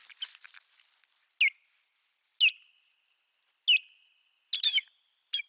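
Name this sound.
osprey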